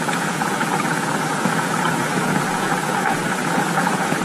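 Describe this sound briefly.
Underwater ambience picked up by a GoPro in its waterproof housing.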